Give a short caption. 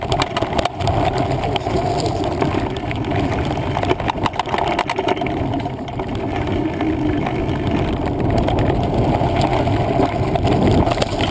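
Mountain bike riding noise on a handlebar-mounted action camera.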